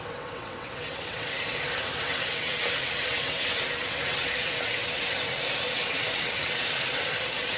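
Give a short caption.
Marinated chicken and onions frying in a pan, sizzling as they are stirred with a wooden spatula.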